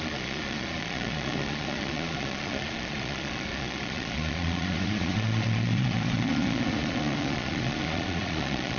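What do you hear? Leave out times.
Approaching passenger-train locomotives sounding their horn.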